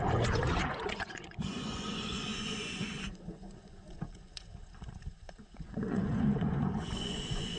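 Underwater breathing through a diver's regulator: a rumble of exhaled bubbles, then a hiss of inhalation, twice. A few faint clicks come in the quieter stretch between breaths.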